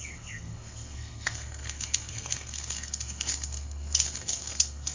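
Clear plastic packaging bag around a metal soldering-iron stand crinkling and crackling as it is handled, with many sharp crackles from about one and a half seconds in, loudest near the end. A low steady hum runs underneath.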